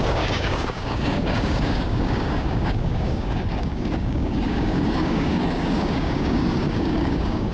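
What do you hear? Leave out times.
Wind rushing over the microphone and a snowboard sliding and scraping over packed snow at speed, rising and falling.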